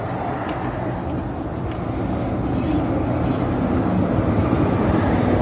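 Steady low rumble of vehicle noise, an idling engine or passing traffic, slowly growing louder.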